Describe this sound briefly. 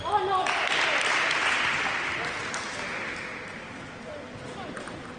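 Table tennis ball struck by bats and bouncing on the table.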